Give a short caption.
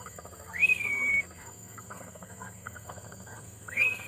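White-breasted waterhens calling.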